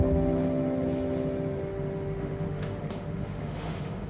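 Acoustic guitar's final strummed chord ringing out and dying away over about two seconds, with a soft low thump just after it starts and a couple of faint clicks near the end.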